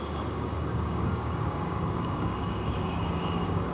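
Steady low mechanical hum of room ventilation running at an even level.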